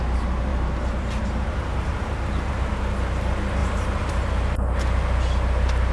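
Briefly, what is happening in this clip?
Audi TT's 1.8-litre turbocharged four-cylinder engine idling steadily, a low even hum.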